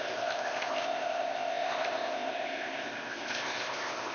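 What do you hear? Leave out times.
A Mercruiser 140 hp four-cylinder sterndrive boat engine running under way at a steady drone, with the water's hiss beneath it. Its pitch sags slightly.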